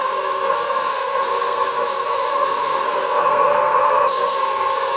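Steady hissing rush, like gas or air streaming out, over a steady hum. The high hiss thins briefly a little after three seconds in.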